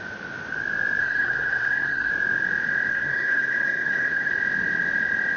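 Tree frogs calling in a steady, high-pitched chorus of two overlapping pitches, which gets louder about half a second in.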